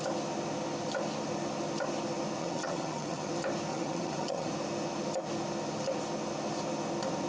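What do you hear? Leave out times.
Large knife chopping a fish into steaks on a cutting board.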